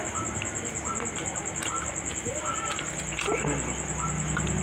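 Fingers mixing rice and fish curry on a steel plate, with small wet clicks and a few sharper clicks about three and a half and four and a half seconds in. Insects chirr steadily at a high pitch in the background.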